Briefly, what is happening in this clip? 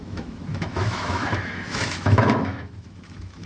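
Refrigerator and plastic bucket being handled: several sharp knocks and clunks, with stretches of plastic-bag rustling as the bucket's cover is pulled back.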